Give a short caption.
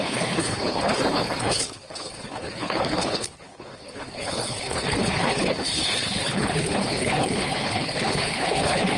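Wind rushing over the microphone of a camera on a moving racing bicycle, a loud rumbling noise that drops away briefly several times as the airflow eases.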